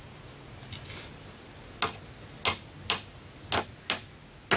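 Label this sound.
tool strikes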